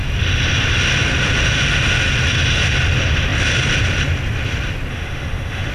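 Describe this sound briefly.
Airflow buffeting the microphone of a camera on a paraglider pilot in flight: a steady wind rumble with a hiss above it that slowly swells and eases, under a few faint steady high tones.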